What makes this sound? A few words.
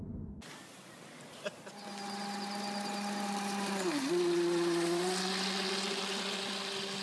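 RC boat motor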